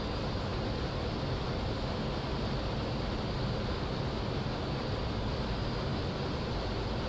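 Steady rushing flight-deck noise of a Boeing 737 on short final approach: airflow over the nose and the engines at approach power, even throughout with no sudden events.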